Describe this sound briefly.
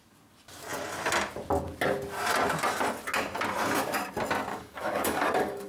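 Metal car fuel tank being shifted and pushed up into place under the car body, clunking and scraping against the floor pan and its mounting straps.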